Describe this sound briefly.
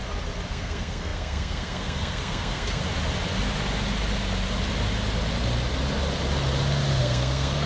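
Four-wheel-drive SUV's engine pulling through a flooded stream ford, its pitch rising and falling a few times as the driver works the throttle, over the steady rush and splash of the water.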